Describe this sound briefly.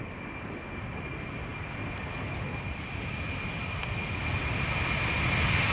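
Airbus A330-300's Rolls-Royce Trent 700 jet engines at take-off thrust during the take-off roll and lift-off. The engine noise grows much louder as the aircraft passes, and a high whine drops in pitch as it goes by. The noise stays loud as the jet climbs away.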